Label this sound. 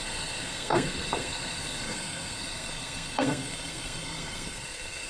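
earthenware bowl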